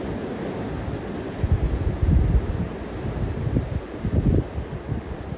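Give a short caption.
Ocean surf washing and breaking over sandstone rock ledges at the foot of a sea cliff, with wind buffeting the microphone in irregular gusts.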